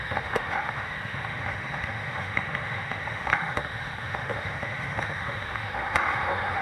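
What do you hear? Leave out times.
Small electric motor of a motorised Brio wooden toy train whirring as it runs, wheels clicking sharply over the track joints.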